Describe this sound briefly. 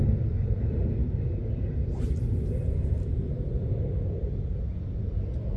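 A steady low rumble of outdoor noise.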